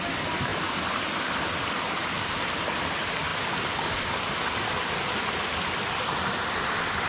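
Water of a waterfall-fed stream rushing steadily over rocks and shallow cascades, a constant even rush.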